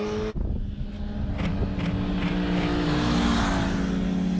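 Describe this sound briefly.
Motorcycles riding past one after another, their engine notes rising and falling with throttle and gear changes. The sound switches abruptly from one bike to the next several times.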